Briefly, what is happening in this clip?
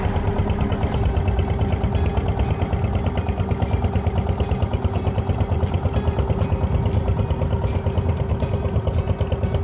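Wooden fishing boat's engine running steadily under way, with a rapid, even chugging.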